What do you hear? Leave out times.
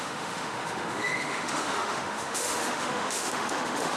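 Loaded freight cars rolling past at a crawl as the train slows to a stop.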